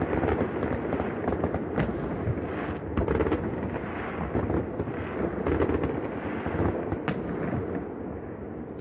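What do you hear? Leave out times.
Aerial fireworks shells bursting.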